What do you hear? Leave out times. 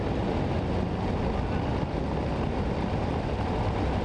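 Harley-Davidson V-twin motorcycle cruising at a steady speed, its engine rumble mixed with wind rush over the front of the bike and no gear changes or revving.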